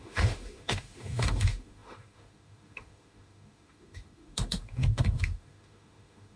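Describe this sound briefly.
Computer keyboard key presses and mouse clicks in several short clusters, with quiet pauses between them.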